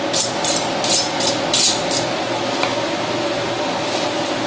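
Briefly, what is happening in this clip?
Steady kitchen background hum.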